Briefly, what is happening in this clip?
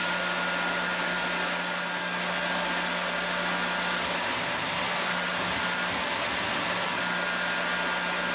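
Tormach PCNC 770 CNC mill running steadily, with a constant hiss from its mist coolant nozzle and a faint hum from the spindle, as a 3/8 inch ball end mill makes a parallel finishing pass across an aluminum engine head.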